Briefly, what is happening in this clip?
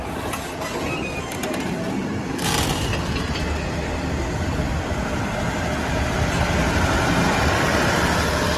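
Passenger train of ex-JR 24-series coaches creeping over a wooden trestle viaduct, its wheels and bogies rattling on the rails.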